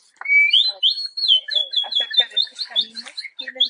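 A bird singing: a rising note about half a second in, then a long, high, fast-wavering warble that runs on for about three seconds.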